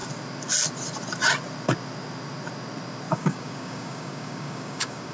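Plastic shrink wrap crinkling in short bursts as it is peeled off a sealed cardboard trading-card box, followed by three sharp clicks as the box is handled.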